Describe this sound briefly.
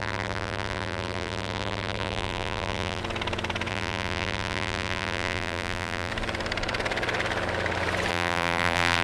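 Robinson R22 Beta helicopter landing.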